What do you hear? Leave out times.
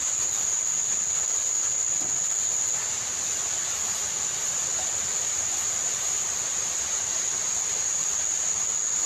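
Machete chopping green bamboo.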